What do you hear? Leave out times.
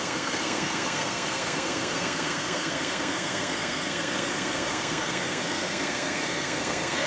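Lit oxy-acetylene welding torch.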